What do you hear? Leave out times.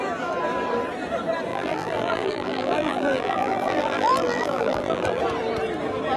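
Crowd chatter: many people talking and calling out at once, close around the microphone, with no single voice standing out.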